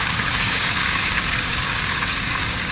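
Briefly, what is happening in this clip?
A whole sea bass going into hot frying oil.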